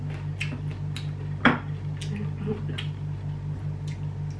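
Close-up eating sounds: wet chewing and mouth smacks, with fingers working rice on a plate, making a run of short sharp clicks, the loudest about 1.5 s in. A steady low hum runs underneath.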